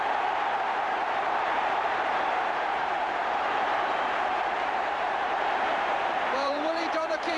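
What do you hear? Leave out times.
Football crowd roaring and cheering a home goal, a loud steady roar that eases slightly.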